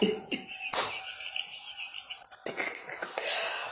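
Low, broken talk, with two sharp clicks about a second apart near the start.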